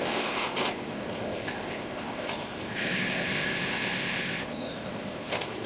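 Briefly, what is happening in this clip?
Juki industrial lockstitch sewing machine running in short bursts, stopping and starting as the seam is fed.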